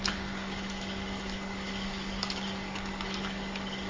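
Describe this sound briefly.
Scattered clicks of a computer keyboard and mouse over a steady low hum.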